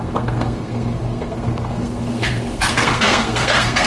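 Spatula scraping sticky pecan pie filling out of a glass mixing bowl, a run of quick scrapes starting a little past halfway and loudest near the end, over a low steady hum.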